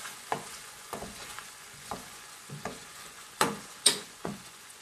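Wooden spoon stirring and fluffing cooked chickpea rice pilaf in a stainless steel pot: a string of light, unevenly spaced knocks and scrapes as the spoon hits the pot, the two loudest a little past halfway.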